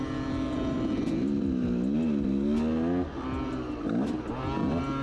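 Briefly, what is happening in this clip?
Dirt bike engine revving up and dropping back again and again as it rides a trail.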